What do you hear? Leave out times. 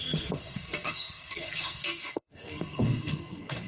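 A long metal spatula scraping and knocking against a metal wok, with several sharp clicks, as the last of the curry is scraped out.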